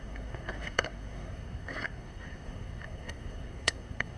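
A few sharp plastic clicks from handling an airsoft pistol: one about a second in, the loudest near the end, quickly followed by a smaller one. Short rustles of dry leaves in between.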